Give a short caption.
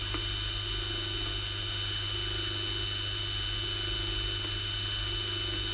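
Metal-working lathe running with its chuck spinning freely and no cut yet: a steady hum from the motor and freshly oiled headstock gears.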